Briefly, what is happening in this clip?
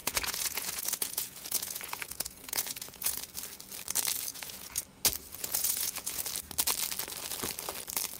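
Hands crushing and crumbling blocks of gym chalk: a dense, irregular run of dry crunches and crackles.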